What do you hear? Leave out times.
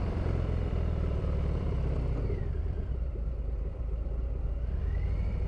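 Harley-Davidson V-twin motorcycle engine running while riding.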